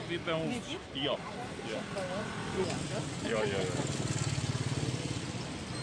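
Voices talking, then a small engine running with a fast, even pulse that is loudest a little past the middle.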